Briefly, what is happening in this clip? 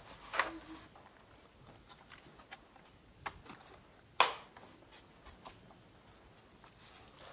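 A small screwdriver and hands on the plastic underside of a Lenovo G550 laptop, undoing the hard-drive bay cover screws.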